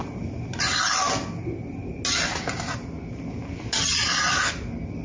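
Flat metal spatula scraping across an iron kadhai three times while stirring grated carrots in milk, each stroke a short rasp.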